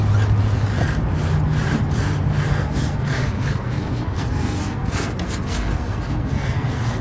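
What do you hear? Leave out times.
Stiff-bristled tire brush scrubbing a wet tire sidewall lathered with tire rubber cleaner, in quick repeated rough strokes.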